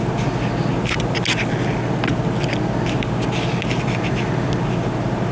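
Steady low electrical hum and hiss of room tone, with a few faint clicks and small scrapes in the first half.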